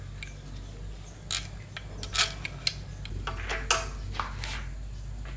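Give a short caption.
Metal tools and small metal parts clinking and knocking against each other as they are handled during work on an old petrol generator, with irregular sharp taps over a low steady hum.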